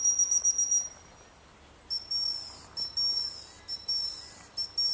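Gundog whistle blown in a quick run of about eight pips, then four longer toots that each drop slightly in pitch at the end: whistle signals to a retriever working in the field.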